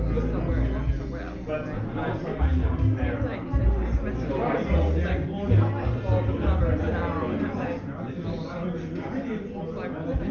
friedelstraße: der sturm - cafe ambience, connecting future (attempt)
weincafe, friedelstr., berlin, a cold and gray spring day, early evening, cafe ambience. connecting a moment in time with nother one in the future. for franca.
Berlin, Germany, 29 May 2014, ~20:00